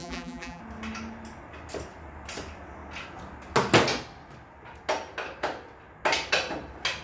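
Hand tools on a motorcycle's rear axle nut and belt adjusters: wrenches and sockets clinking and knocking on metal as the adjusters are loosened and tightened. There is one loud metal clank about three and a half seconds in, followed by a run of sharp clicks.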